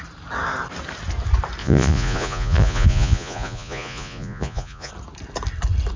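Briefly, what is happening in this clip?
An animal repeating short, harsh calls many times in a row.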